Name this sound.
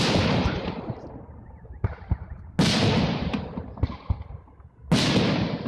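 fireworks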